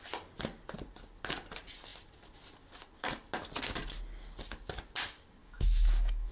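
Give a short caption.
Tarot cards being shuffled by hand: clusters of quick papery card clicks come and go.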